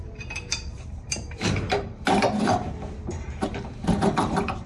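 Pipe wrench clinking and clacking against a brass pressure relief valve as it is set on, turned and reset, tightening the valve into a water heater tank: a string of short metal clicks at uneven intervals.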